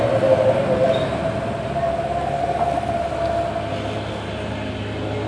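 A vehicle engine running with a steady drone over a low hum. The drone fades about three and a half seconds in.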